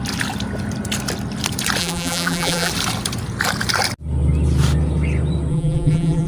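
Irregular crackling and trickling, like water dribbling or rustling close to the microphone. After an abrupt cut a little over three and a half seconds in, a steady low engine hum takes over.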